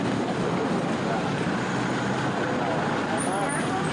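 Steady outdoor street noise, like traffic in the town, with faint distant voices now and then.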